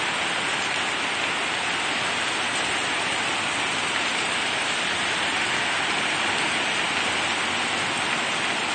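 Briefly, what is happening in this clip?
Heavy rain pouring steadily, splashing on a flooded street.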